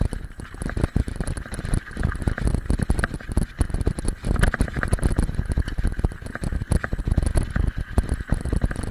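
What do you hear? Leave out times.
Mountain bike rolling over a loose gravel road: a constant rough rumble of the tyres on the stones, with many small rattles and knocks as the bike and camera shake.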